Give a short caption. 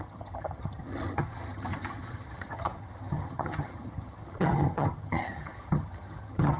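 Irregular knocks, clunks and handling noises of household objects being moved about.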